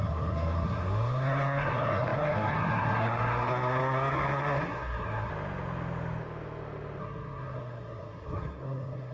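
Mercedes-AMG C63 S twin-turbo V8 with Akrapovič exhaust, in sport mode, pulling hard. About a second in it gets much louder, and its pitch climbs steadily for about three seconds. Then it cuts off sharply as the throttle is lifted, falls back to a quieter steady running note, and gives a brief thump near the end.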